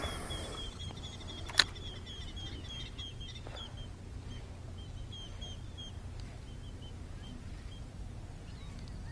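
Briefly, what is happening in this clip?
A small bird chirping in quick runs of short, repeated notes over a low steady background.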